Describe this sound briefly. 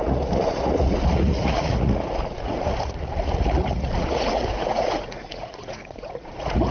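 A person wading through pond water, the water sloshing and splashing with each stride.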